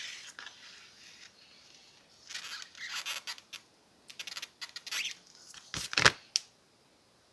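Needle-nose pliers gripping and squeezing the corer's aluminium handle socket to crimp it onto the wooden handle: a series of short scraping, scratching bursts of metal on metal, the sharpest and loudest pair near the end.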